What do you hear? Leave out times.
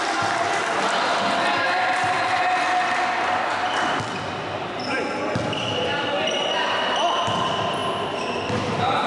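Basketball dribbling and bouncing on a wooden gym floor during play, under a steady mix of players' and spectators' voices that echo around the hall.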